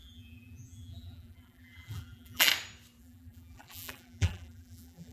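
Plastic housing of a 1999 Nissan Frontier instrument cluster being turned over and handled on a workbench. Faint squeaks and rubbing come first, then a sharp clack a little under three seconds in, and a duller knock about a second and a half later.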